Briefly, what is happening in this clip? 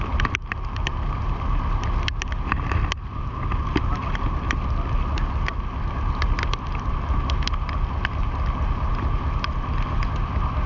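Boat engine running steadily under way, a constant low rumble with a steady whine above it, and wind on the microphone. Scattered short ticks and knocks come through throughout.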